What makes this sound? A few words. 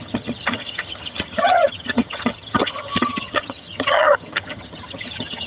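animal calls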